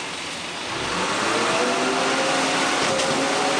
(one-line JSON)
{"title": "Fullmoon Nachtspaziergang Part VIII", "date": "2010-10-23 22:36:00", "description": "Fullmoon on Istanbul, meeting the garbagemen on their duty.", "latitude": "41.06", "longitude": "28.99", "altitude": "126", "timezone": "Europe/Istanbul"}